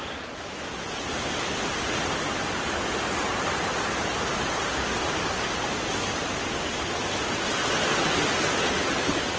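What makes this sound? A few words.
ocean waves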